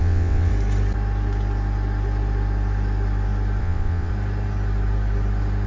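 Steady electric hum with a low drone and a faint hiss of water, typical of a pump running at a koi tank. A brief click about half a second in.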